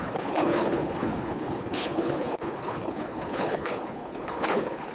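Skateboard wheels rolling over concrete, a steady rumble, with a few sharp clacks of the board about half a second in, at two seconds, and near the end.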